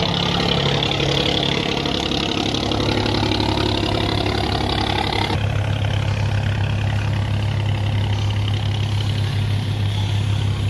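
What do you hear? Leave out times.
Boat engines running steadily as wooden cargo boats drive through at speed, a steady low drone.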